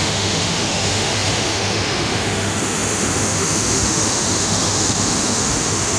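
Steady rush of flowing water below the dam's power house, a constant hiss that grows brighter midway, over a faint steady low hum.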